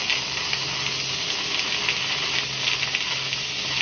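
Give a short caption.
Bodor P6 12 kW fiber laser cutter cutting 30 mm metal plate: a steady loud hiss from the cutting jet and the shower of sparks, over a low machine hum.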